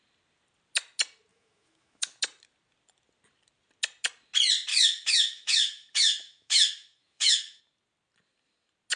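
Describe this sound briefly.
Rose-ringed (Indian ringneck) parakeet calling in short bouts: runs of rapid clicks, short whistled phrases that slide down in pitch, and two bursts of harsh, buzzy chatter, with pauses between.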